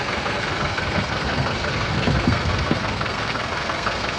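Steady outdoor background rumble and hiss, with faint scattered clicks.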